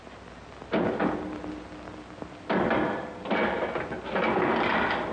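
Clunks of a car being handled: four or five heavy knocks a second or so apart, the last drawn out with a scrape, like the doors or bonnet of a car being worked at a filling station.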